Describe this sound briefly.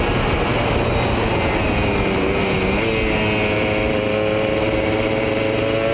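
Classic racing motorcycle engine heard from on board at full race pace, its pitch climbing as it accelerates through the gears and dropping sharply several times as the rider shuts off for corners, with a steady rushing noise underneath.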